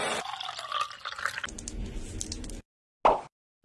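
Electric mini food chopper running, blending chunks of green vegetable with milk in a wet, churning sound that thins out after about two seconds. A single sharp knock follows a little over three seconds in.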